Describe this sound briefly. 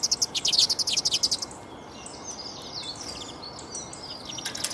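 Small songbirds chirping and twittering over a steady background hiss.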